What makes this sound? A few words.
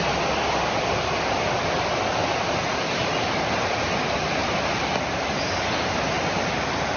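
river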